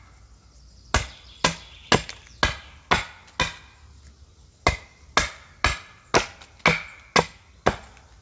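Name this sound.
axe chopping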